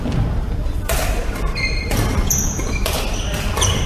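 Badminton rally: rackets strike the shuttlecock three times, about a second apart, with short high squeaks of shoes on the wooden court floor between the hits.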